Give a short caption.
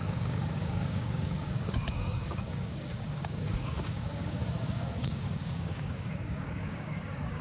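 Steady low outdoor rumble with faint, indistinct voices in the background.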